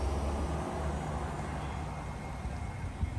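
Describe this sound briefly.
Steady low rumble of vehicles on a street, with engine and traffic noise picked up on a phone microphone.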